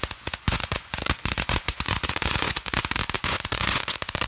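Ground fountain firework spraying sparks with a dense, rapid crackle of many small pops a second. The crackle cuts off abruptly at the very end as the fountain burns out.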